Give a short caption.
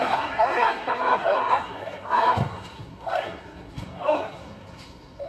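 A basketball being dribbled and bounced on a court during a scrimmage, with players shouting to each other in a large hall.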